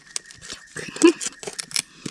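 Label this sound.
leaf litter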